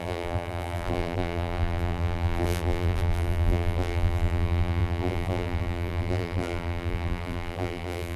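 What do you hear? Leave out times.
A freight train of Drax biomass hopper wagons rolling past, with a steady run of short clicks from the wheels.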